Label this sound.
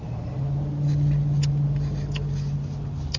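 humming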